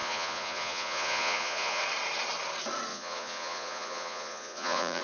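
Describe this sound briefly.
Pressure washer.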